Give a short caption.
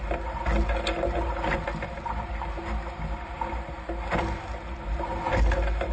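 Nacra F18 sailing catamaran under way: a steady rush of water along the hulls and wind on the microphone.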